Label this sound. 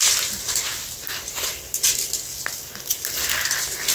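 rustling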